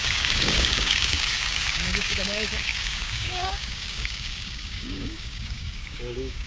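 Whole fish frying in hot oil in a pan over a wood fire: a steady, crackling sizzle, fainter in the second half.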